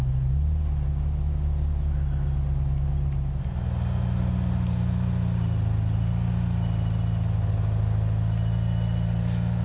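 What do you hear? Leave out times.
Off-road 4x4 engines running at low revs under load, the engine note rising and falling as the trucks crawl up a steep trail.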